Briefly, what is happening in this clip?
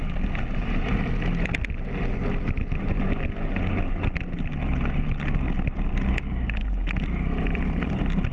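Pit bike's single-cylinder four-stroke engine, heard from on the bike, revving up and falling back over and over as it is ridden round a dirt track, with knocks and rattles running through it.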